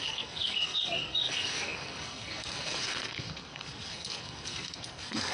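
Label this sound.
bird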